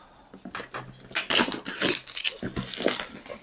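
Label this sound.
plastic wrap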